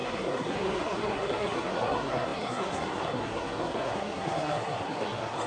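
Freight train wagons rolling past on the rails: a steady rumble and rush of wheels on track, with faint high wheel squeals now and then.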